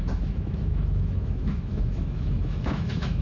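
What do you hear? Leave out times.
Cabin ride noise of a MAN ND323F double-decker bus pulling away from a stop: a steady low engine and road rumble with scattered short knocks and rattles.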